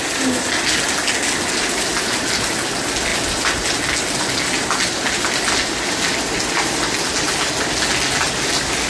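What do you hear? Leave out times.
Steady rain falling on a concrete yard, an even hiss full of small drop patters.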